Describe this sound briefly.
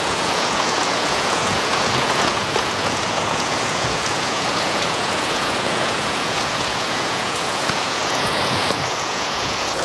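Steady rain falling, an even hiss with a few sharp drip ticks.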